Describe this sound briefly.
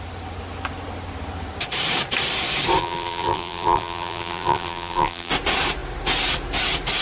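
Airbrush spraying paint in long and short passes: a loud airy hiss that starts and stops many times as the trigger is worked, with a steady whistling tone during the longer passes.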